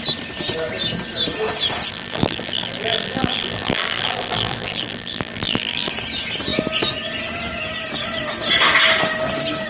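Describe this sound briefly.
A crowd of Pekin ducklings peeping continuously, many high, short calls overlapping.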